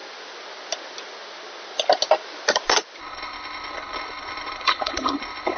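Computer keyboard keystrokes and clicks, scattered in a few short clusters about one and a half, two and a half and four and a half seconds in, with quiet gaps between.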